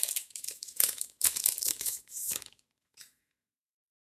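Thin clear plastic retail bag crinkling and rustling in the hands as it is opened and a passport-size clear folder is pulled out. The rustling comes in a few uneven bursts and stops about two and a half seconds in.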